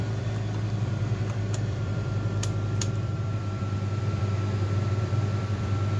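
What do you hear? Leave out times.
Ford E-450 bus engine idling steadily in the cold just after a cold start, heard from inside the cab.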